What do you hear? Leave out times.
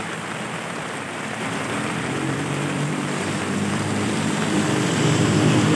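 Steady rain with vehicles passing on a wet road, their engines rising and fading with tyre hiss.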